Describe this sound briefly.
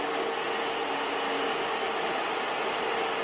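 Cable-processing machinery on an extrusion line running: a steady mechanical hiss with a constant whine.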